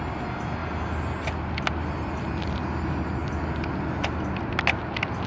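Electric motors and plastic gears of a 17-channel RC toy excavator working as its upper body swings round: a steady hum with sharp gear clicks, a pair about one and a half seconds in and a cluster near the end.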